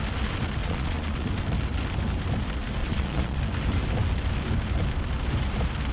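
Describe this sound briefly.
Rain falling on a car's roof and windshield, heard from inside the moving car, with a steady low rumble of the car travelling on the wet road.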